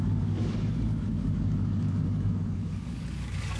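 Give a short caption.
High-horsepower street race cars running hard.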